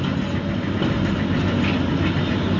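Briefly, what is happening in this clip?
Tracked excavator's diesel engine running steadily while it handles a steel narrow-gauge peat wagon.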